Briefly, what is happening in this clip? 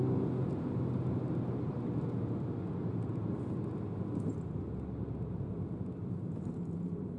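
Engine and road noise heard inside the cabin of a 2012 Mini One 1.6 four-cylinder (75 hp) accelerating hard from a standstill.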